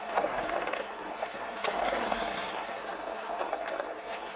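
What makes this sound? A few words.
vehicle engine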